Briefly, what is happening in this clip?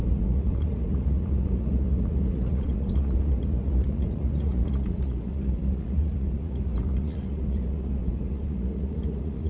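Inside the cabin of a jet airliner on its landing roll-out with the ground spoilers raised: a loud, steady, deep rumble of the aircraft running down the runway, easing off gradually as it slows.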